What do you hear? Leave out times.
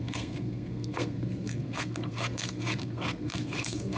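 Hands working slime and a clear plastic container: irregular clicks, taps and scrapes.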